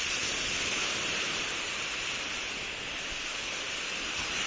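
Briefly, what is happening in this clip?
Sea surf breaking and washing up a beach, a steady rushing wash, with wind buffeting the microphone in a few short low thuds.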